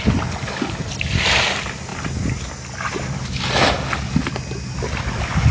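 Water splashing about every two seconds, three times, as buckets of water are thrown out while a shallow flooded patch is bailed, over steady wind noise on the microphone.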